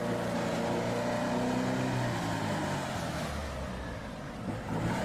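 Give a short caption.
UAZ-469 off-roader's engine revving hard, its pitch climbing and falling, as the mud tyres spin and churn in deep mud with the vehicle stuck.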